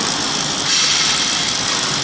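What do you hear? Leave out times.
Robotic MIG welding arc crackling and hissing steadily while it throws spatter.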